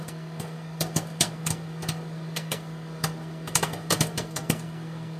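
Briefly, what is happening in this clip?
A steady low hum with many irregular clicks and crackles scattered over it.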